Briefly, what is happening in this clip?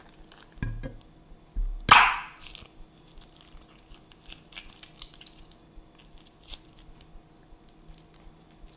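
Slime-filled plastic zip bags being squeezed and handled.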